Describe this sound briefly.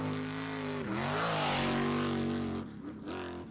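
Off-road trophy truck engines revving hard, the pitch climbing and falling again and again as the throttle is worked over rough desert terrain, with a hiss of tyres spinning in dirt and sand.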